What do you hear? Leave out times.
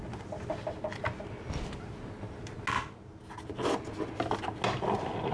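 Paper and craft tools being handled on a cutting mat: soft taps and rustles.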